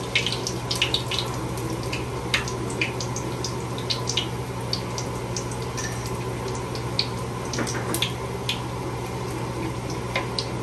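Batter-coated Oreos deep-frying in a pan of hot oil: a steady sizzle with frequent sharp pops and crackles, over a steady low hum.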